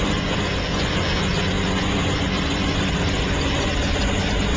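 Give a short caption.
Porsche 917's air-cooled flat-twelve racing engine running steadily at a loud idle, with no revving.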